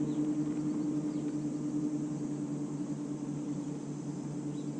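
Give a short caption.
Steady electric hum of a bass boat's trolling motor holding the boat in position, one even tone with a few overtones that eases a little in level.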